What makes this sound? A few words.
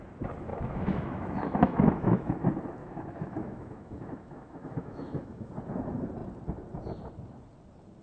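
thunder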